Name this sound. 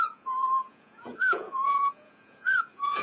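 whistled call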